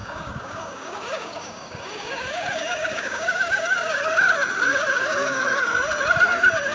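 Axial SCX10 RC rock crawler's electric motor and geared drivetrain whining under throttle as it climbs rock, the pitch wavering with the throttle. The whine grows louder about two and a half seconds in.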